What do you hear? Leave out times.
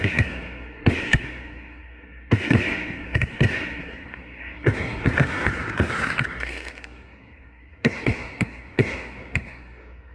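Aerial fireworks firing in rapid succession.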